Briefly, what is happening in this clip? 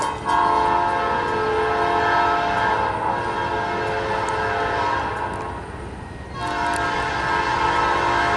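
Norfolk Southern diesel freight locomotive's multi-chime horn sounding in long blasts as the train approaches.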